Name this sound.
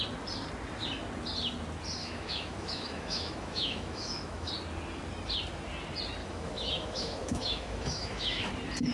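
bird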